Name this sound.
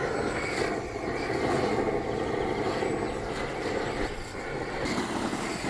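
blowtorch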